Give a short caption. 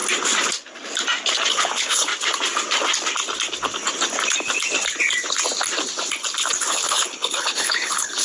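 Close-miked chewing of mouthfuls of rice and curry eaten by hand, a dense run of wet mouth clicks and lip smacks.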